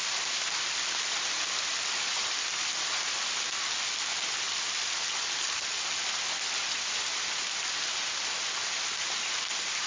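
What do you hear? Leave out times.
Steady rain falling, an even hiss with the odd sharper drop tick.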